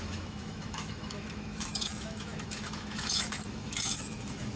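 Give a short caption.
Coins being fed into the coin slot of a vintage shaved-ice vending machine: a series of small metallic clicks and clinks as they handle and drop through the mechanism, over a steady low hum.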